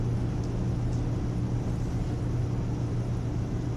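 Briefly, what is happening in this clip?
Steady low mechanical hum of a running machine, with faint crisp crackles now and then from stiff palm fronds being split and sorted by hand.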